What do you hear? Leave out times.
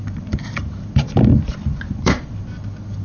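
Scattered sharp clicks and a few louder knocks from handling blue-handled wire cutters and a length of thin 24-gauge stainless steel wire on a work mat.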